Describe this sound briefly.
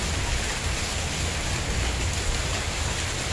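Steady rain falling on a tiled courtyard and garden plants: a continuous even hiss, with a few sharper drop ticks standing out now and then.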